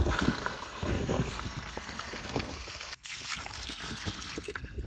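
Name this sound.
running water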